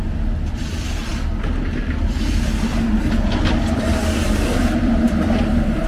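A large vehicle running, a steady low rumble with a droning hum that grows slightly louder.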